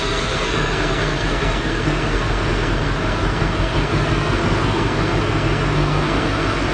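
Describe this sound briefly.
Class 60 diesel-electric locomotive's eight-cylinder Mirrlees engine working steadily as it pulls away with a train of box wagons.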